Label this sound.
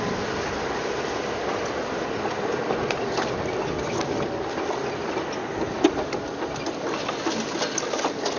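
safari vehicle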